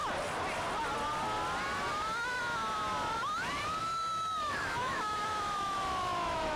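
Large stadium crowd cheering, with several long, high-pitched shouts gliding up and down over the steady crowd noise.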